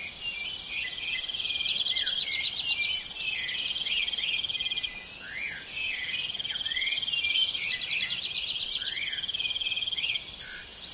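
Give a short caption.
Dense chorus of insects: crickets and similar insects trilling steadily.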